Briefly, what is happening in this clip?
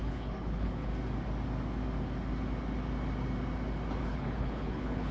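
Steady low drone of diesel train engines, from an HST's Class 43 power car approaching slowly and a train standing at the platform.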